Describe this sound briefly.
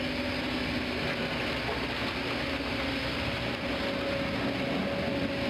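Kobelco SK200 crawler excavator's diesel engine running steadily under load.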